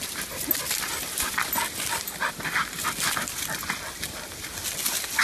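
A dog panting, with irregular crackles of dry leaf litter being walked on.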